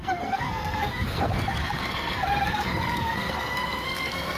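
Power Wheels Yamaha Raptor ride-on quad's electric drive screaming as it drives: a high, wavering whine with overtones, over the low rumble of its wheels rolling from grass onto concrete.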